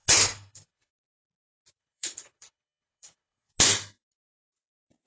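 Two shots from a Crosman 2400-series HPA air pistol about three and a half seconds apart, with a few softer clicks between them: the gun fired with its air supply shut off to bleed out the remaining air.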